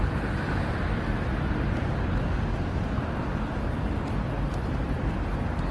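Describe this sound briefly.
Steady outdoor city ambience: an even hum of distant road traffic.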